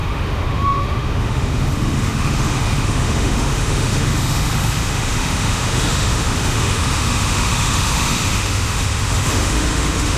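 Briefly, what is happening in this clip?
Steady city traffic heard from a moving motorbike: a constant low rumble of engines and road noise without pauses or standout events.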